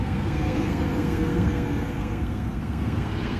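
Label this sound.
car engine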